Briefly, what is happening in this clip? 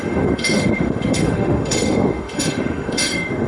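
Diesel-electric locomotive of an approaching passenger train (OSE class 220): engine and wheel rumble that swells and eases. An even, rapid high ticking runs throughout.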